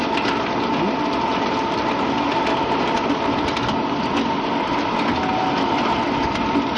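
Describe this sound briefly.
Continuous peanut frying machine running, with its gas burner and stainless steel mesh-belt conveyor.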